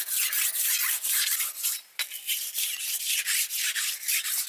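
A steel blade being whetted on a wet stone, scraping back and forth in rough strokes about three times a second. There is a short pause and a click about one and a half seconds in, and then the strokes go on more softly.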